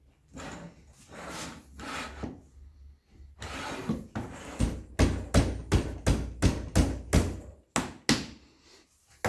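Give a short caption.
Plywood parts of a homemade wooden lathe sliding and knocking on the plywood lathe bed: wood scraping on wood.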